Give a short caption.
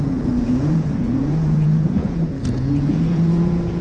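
Jet ski engine running at speed, its pitch rising and falling over and over, with wind and water spray rushing.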